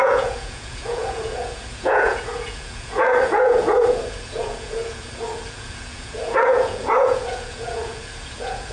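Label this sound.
dog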